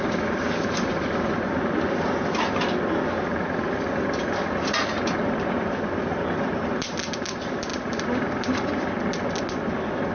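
Charcoal forge fire under a steady air blast, a constant rushing noise. Sharp ticks and clinks from the coals and the tongs on the blade sound over it, growing more frequent in the last few seconds.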